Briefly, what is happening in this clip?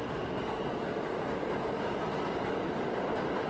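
R160 subway train accelerating out of an underground station. Its electric propulsion gives a whine that rises in steps as it pulls away, under a growing rumble and clatter of steel wheels on rail. The noise holds loud as the cars pass.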